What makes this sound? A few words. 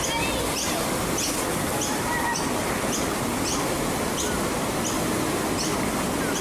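chirping animal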